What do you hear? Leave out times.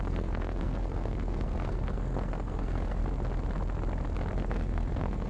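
York Affinity Series 3S 3.5-ton central air-conditioner condensing unit running, its condenser fan blowing air straight up past the microphone. The result is a loud, steady rush of air over a deep, even rumble.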